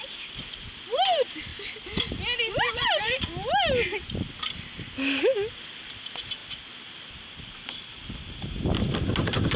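Girls' wordless high-pitched squeals and laughs: a few short cries that swoop up and down in pitch during the first half. Near the end a rushing noise builds up.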